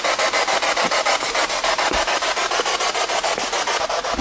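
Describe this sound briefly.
Spirit box sweeping through radio stations: hissing static chopped into a fast, even stutter.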